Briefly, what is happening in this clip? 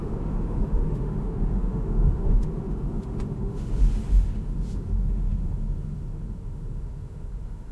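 BMW 318i (G20) four-cylinder turbo with automatic gearbox accelerating.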